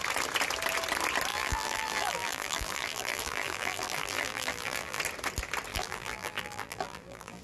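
Audience in the stands applauding, with a few voices cheering in the first half, thinning out near the end.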